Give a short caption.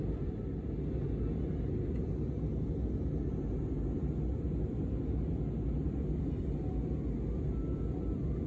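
Cabin noise inside an Airbus A320neo in flight: a steady, even low rumble of engines and airflow heard from a window seat.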